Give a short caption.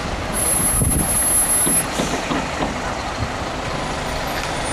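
Diesel touring coaches pulling away and driving slowly past at close range, their engines running with a low rumble that swells as each one passes near.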